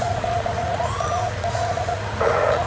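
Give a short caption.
Morse code (CW) tone keyed on and off in dots and dashes by a 2 m VHF transceiver set to 144.050 MHz in CW mode.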